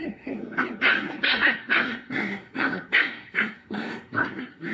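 Scottish Terrier puppy barking and growling in play while mouthing a hand, a rapid run of short yapping barks about two a second.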